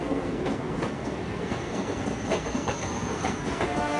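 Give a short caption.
Indian Railways ICF passenger coaches running past at speed, their wheels clattering rapidly over the rail joints.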